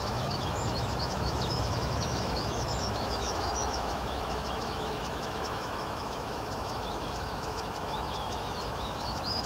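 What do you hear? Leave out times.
A small songbird sings a fast, scratchy run of short high notes, on and off, over steady low background noise.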